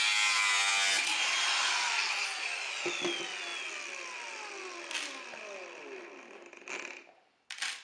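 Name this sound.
angle grinder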